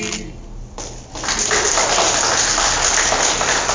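The choir's last held chord stops about half a second in. After a second of near quiet, audience applause breaks out and carries on loudly.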